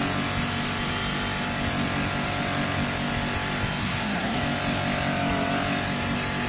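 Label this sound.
brush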